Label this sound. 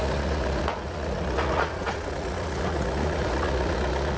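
skid steer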